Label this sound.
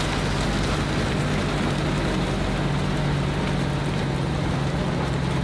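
truck engine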